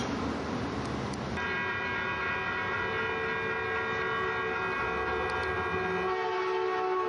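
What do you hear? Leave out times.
Cars passing over a railroad grade crossing.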